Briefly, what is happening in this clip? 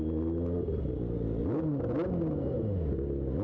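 Benelli 600i inline-four motorcycle engine being ridden, its revs rising and falling over and over with throttle and gear changes.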